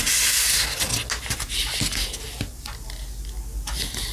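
Red origami paper being folded and creased by hand: a crisp rustle for most of the first second, then faint scratchy rustles and small clicks as the flaps are pressed and tucked.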